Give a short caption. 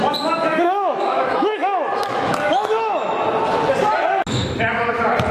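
Live court sound of an indoor basketball game, echoing in a large gym: the ball bouncing on the hardwood, sneakers squeaking in short chirps, and players' voices calling out.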